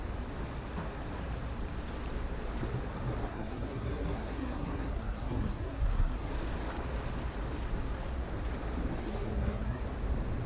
頭城鎮外澳里, Yilan County - the waves
Sound of the waves, Traffic Sound, Standing inside the Rocks, Hot weather
29 July 2014, 15:20